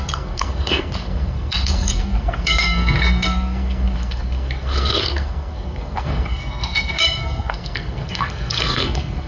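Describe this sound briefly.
A spoon clinking and scraping against a soup bowl, many clinks ringing briefly, with soup being sipped between them at an uneven pace.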